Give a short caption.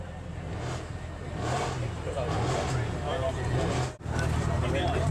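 Mercedes-Benz C63 AMG's 6.2-litre V8 through an iPE aftermarket exhaust, revved while the car stands still.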